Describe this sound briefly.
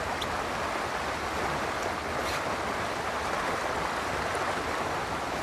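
Steady rush of river water flowing over riffles.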